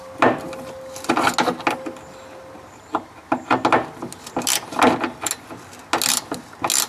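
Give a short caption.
Socket ratchet wrench clicking in short bursts as the bolts of a transfer case shift lever mount are worked loose, with a few sharper metal knocks among the clicks.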